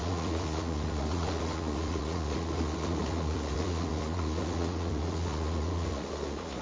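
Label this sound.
boat motor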